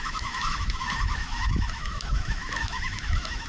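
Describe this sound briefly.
Spinning reel being cranked to retrieve line.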